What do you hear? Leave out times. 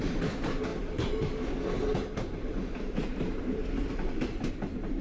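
Passenger train running on the rails: a loud, steady rumble with a rapid, uneven clatter of the wheels over rail joints.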